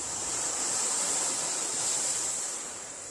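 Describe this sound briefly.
A wave breaking and washing up the beach.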